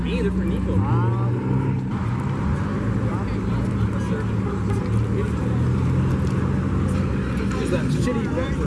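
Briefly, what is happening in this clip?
Several car engines idling and moving off at low speed, their pitch rising and falling as the cars pull away past, with people talking in the background.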